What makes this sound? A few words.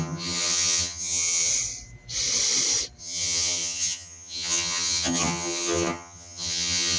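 breathing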